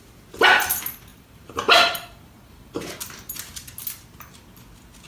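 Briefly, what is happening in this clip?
Dachshund barking.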